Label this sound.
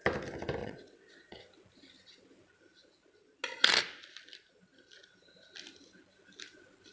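clink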